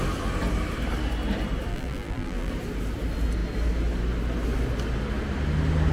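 City street traffic: a steady low rumble of vehicle engines and passing cars.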